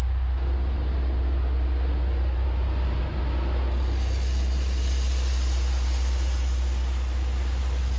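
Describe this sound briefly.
Sportfishing boat's inboard engines running steadily under way at trolling speed, a constant low rumble with the rush of wind and the churning wake over it.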